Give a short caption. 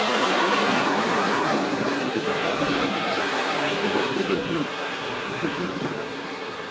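A train running through the station: a long, loud rush of wheel and air noise.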